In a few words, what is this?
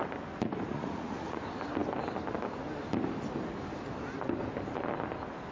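fireworks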